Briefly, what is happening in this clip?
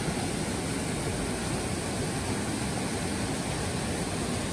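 Waterfall cascading over rock ledges into a pool: a steady rush of falling water.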